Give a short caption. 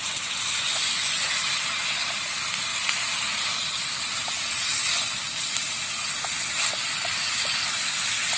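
Chicken feet frying in a thick annatto sauce in a wok over a wood fire: a steady sizzle with small pops.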